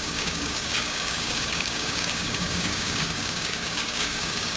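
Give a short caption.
Steady rain falling during a thunderstorm: an even patter made up of many small drop ticks.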